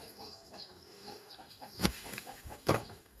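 Chickens clucking faintly in the background, with two sharp knocks a little under a second apart about halfway through.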